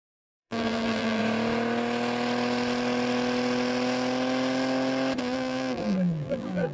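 Jeep Wrangler's engine revving hard and held at high revs while the Jeep is bogged in mud, its pitch creeping slowly upward. It cuts in after about a second of silence, and the revs fall away quickly about five and a half seconds in, with voices over the end.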